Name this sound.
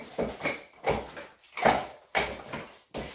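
punching bag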